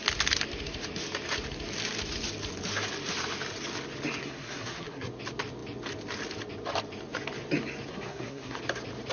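Handling of Mini 4WD kit parts and their cardboard boxes: light clicks, taps and scraping as plastic parts are put back into a box, the lid is closed and the next box is picked up. A low steady hum runs underneath.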